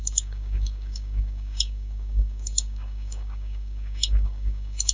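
Computer mouse clicks, a dozen or so, several coming in quick pairs, with faint soft low thumps between them, as edges are picked one after another in a 3D modelling program.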